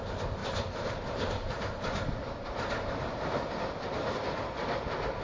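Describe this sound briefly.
JR Kyushu 787 series electric express train crossing a steel girder bridge.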